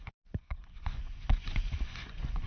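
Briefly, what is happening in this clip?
Skis scraping and sliding through snow during turns, with wind rumbling on the microphone and sharp scrapes and knocks scattered through; the sound cuts out briefly a few times.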